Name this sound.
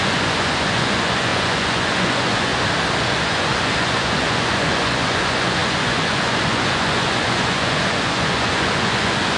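water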